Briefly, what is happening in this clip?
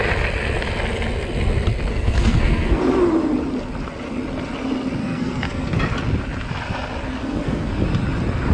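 Wind buffeting the microphone during a fast mountain-bike descent on a Cube Stereo 150 TM full-suspension bike. Underneath are the tyres rolling over the dirt trail and the bike rattling and knocking over bumps.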